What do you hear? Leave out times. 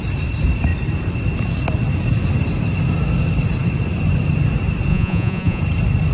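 Outdoor ambience.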